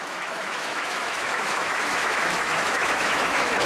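Theater audience applauding, the clapping building gradually louder.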